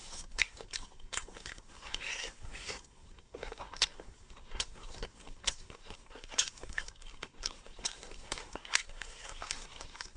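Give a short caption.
Close-miked biting and chewing of a braised pork trotter, with dense sharp mouth clicks throughout and a few longer, noisier smacking or tearing sounds.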